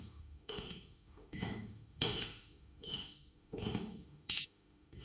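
Metal fork and spoon tossing a shredded lettuce salad in a glass bowl: repeated clinks and scrapes of the utensils against the glass, roughly one stroke every three-quarters of a second.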